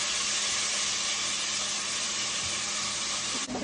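Chopped vegetables sizzling in hot oil in a stainless steel pot on a gas burner: a steady hiss that cuts off abruptly near the end.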